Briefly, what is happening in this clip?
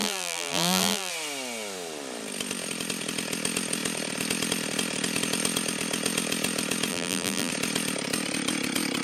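Stihl 036 (MS 360) chainsaw's 61 cc single-cylinder two-stroke engine running just after a cold start.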